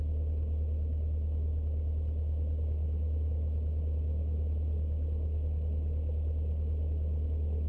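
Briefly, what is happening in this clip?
Cessna 152's four-cylinder Lycoming O-235 engine and propeller running at low taxi power, heard from inside the cockpit as a steady low drone.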